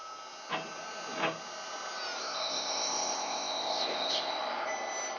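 ShopBot CNC router running: two sharp knocks about a second apart early on, then a steady machine noise that grows louder, with a tone sliding down in pitch partway through.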